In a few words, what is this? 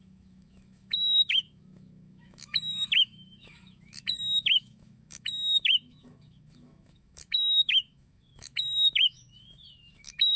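tailorbird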